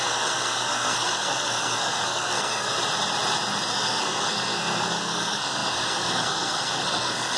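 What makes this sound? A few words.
angle grinder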